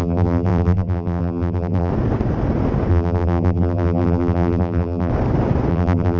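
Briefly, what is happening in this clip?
Steady tyre roar and wind buffeting on a microphone mounted low beside the rear wheel of a 1986 Chevrolet Monte Carlo SS driving over rough, patched pavement, with the small-block V8's Flowmaster exhaust rumbling underneath.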